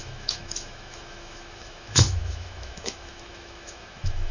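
Trading cards being handled and placed on a table: a few faint clicks and taps, one sharper tap about two seconds in, and a low rumbling handling noise near the end.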